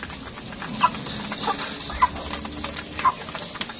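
Chickens clucking: a few short, separate clucks spaced about half a second to a second apart.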